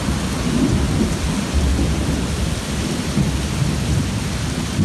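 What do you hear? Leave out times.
Thunder rumbling low and long over steady heavy rain.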